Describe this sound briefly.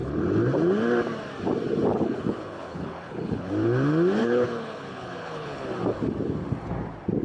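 Genesis G70's twin-turbo V6 being revved while parked: three revs, each a rising note that falls back to idle.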